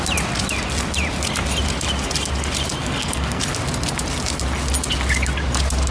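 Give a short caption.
German shepherd's claws clicking on paving stones as it walks, many quick irregular clicks, over a low steady hum.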